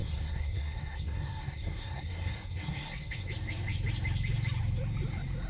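Guinea pig chewing fresh leafy greens: a quick run of small crisp crunches, clearest in the middle, over a steady low hum.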